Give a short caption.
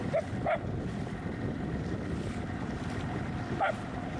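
A motorboat's engine running steadily under wind and the splash of choppy water.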